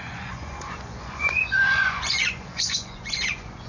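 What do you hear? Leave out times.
Male common blackbird singing: short phrases of whistled, gliding notes, with brief pauses between them.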